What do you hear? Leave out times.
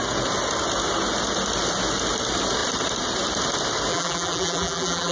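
HO scale model trains running on the layout: a steady whir and rumble of their motors and wheels on the track as a train crosses the bridge above.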